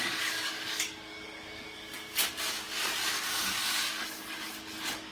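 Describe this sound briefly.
Utility knife cutting through Styrodur extruded polystyrene foam board, in three drawn-out scraping strokes with a few sharp clicks between them, over a steady low hum.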